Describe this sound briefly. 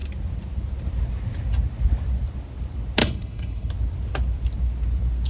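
Fire in a fireplace crackling faintly, with scattered small pops and ticks.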